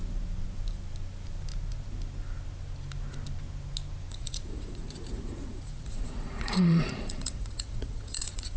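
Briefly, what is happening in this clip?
Steel tweezers clicking and scraping in the pin chambers of a brass lock cylinder, trying to pull out springs that are stuck fast.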